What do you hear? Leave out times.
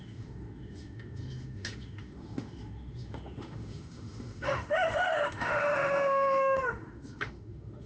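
A rooster crowing.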